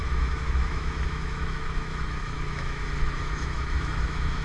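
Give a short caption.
Wind buffeting the microphone of a camera on a moving motorcycle, over the steady hum of the motorcycle's engine and the hiss of tyres on a rain-wet road.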